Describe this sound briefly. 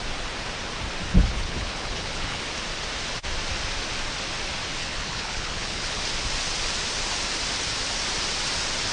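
Steady, even hiss of quiet woodland ambience picked up by a camera microphone.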